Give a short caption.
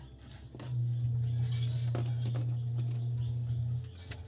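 Small clicks and taps of plastic and metal parts handled while a car stereo's faceplate is reconnected to its ribbon cable and chassis.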